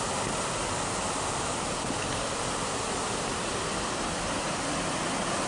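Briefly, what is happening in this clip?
Steady rush of a mountain stream pouring over rocks at a small waterfall about a metre high.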